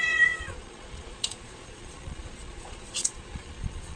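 A brief high squeak that dips in pitch as it ends, then a few light clicks and taps of a phone's parts handled on a hard work table. The last, sharpest clicks come near the end as the opened phone's mid-frame is set down.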